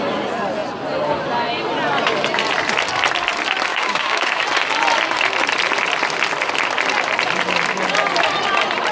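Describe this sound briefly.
A crowd's voices and calls.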